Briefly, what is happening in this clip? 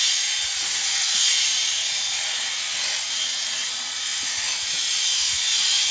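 Electric sheep shearing handpiece running steadily through a lamb's fleece.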